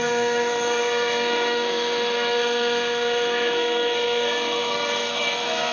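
CNC router spindle running at speed as its bit cuts through an MDF sheet: a steady, loud whine with several fixed pitches over the hiss of the cut, unchanging throughout.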